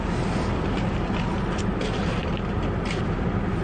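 Car engine idling steadily, heard through the open driver's door, with a few short crunches of footsteps on packed snow.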